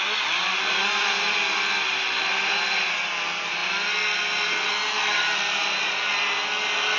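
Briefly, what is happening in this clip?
Several petrol chainsaws running at once and cutting into oak blocks, their overlapping engine notes revving up and down.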